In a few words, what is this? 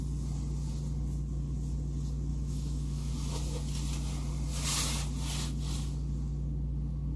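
room tone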